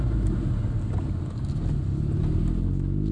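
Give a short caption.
Vauxhall Astra VXR's turbocharged four-cylinder petrol engine pulling through the gears, heard from inside the car: the revs climb in several pulls, each dropping at an upshift, with steadier running in between.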